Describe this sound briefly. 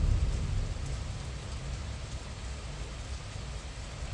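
Moderate rain falling steadily.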